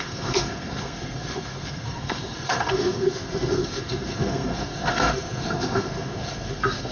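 Light metallic scraping and clicking of a small pointed hand tool working the drilled holes of a metal block, with the block shifting on the cast-iron drill-press table; one sharper clink a little past halfway.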